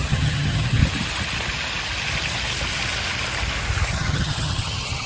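Small garden waterfall splashing over rocks into a backyard koi pond, a steady rushing trickle. Two brief low rumbles, about half a second in and about four seconds in.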